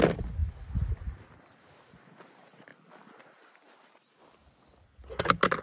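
Dry grass and brush crackling and rustling under footsteps, loudest at the start and dying away within about a second. A second short burst of rustling comes about five and a half seconds in, as evergreen branches are pushed aside.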